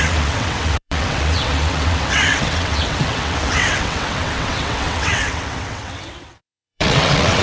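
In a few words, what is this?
crow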